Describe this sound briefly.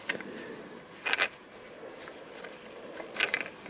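Close-up handling sounds of a 1:24 scale model car's small plastic and metal parts being fitted together: scattered clicks, taps and short scrapes.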